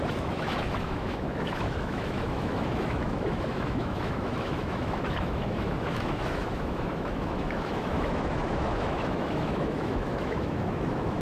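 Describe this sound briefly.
Ocean surf washing continuously against a rocky shore, a steady rush of water, with wind buffeting the microphone.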